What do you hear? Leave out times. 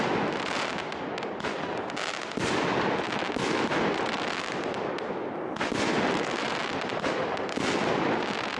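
A 19-shot 30 mm fireworks cake firing: launch thumps and aerial bursts follow one another, with the crackle of glittering stars between them.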